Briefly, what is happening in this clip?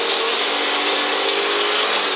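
Audi Quattro Group B's turbocharged five-cylinder engine heard from inside the cabin at full rally pace, revs rising and falling through gear changes.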